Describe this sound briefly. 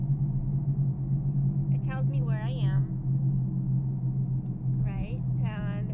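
Steady low hum of a car heard from inside the cabin, running evenly under a woman's talking.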